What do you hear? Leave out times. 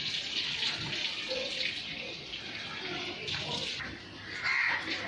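Sandals and flip-flops scuffing on a paved alley as two people walk, over a steady outdoor hiss.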